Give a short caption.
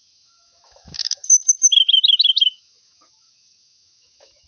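Brown-chested jungle flycatcher singing.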